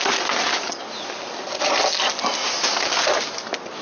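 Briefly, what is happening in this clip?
Rustling of a nylon backpack being handled and stuffed with gear.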